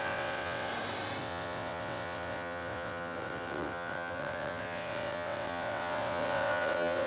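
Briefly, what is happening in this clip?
Electric ducted-fan whine of an FMS Futura V2 80 mm EDF model jet in flight, a steady high-pitched tone.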